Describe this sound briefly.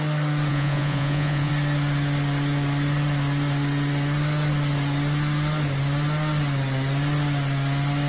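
Chainsaw running at high revs while cutting into a wooden beam, with a steady high-pitched engine note.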